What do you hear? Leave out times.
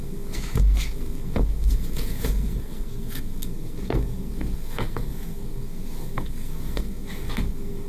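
Hands handling a braided custom keyboard cable.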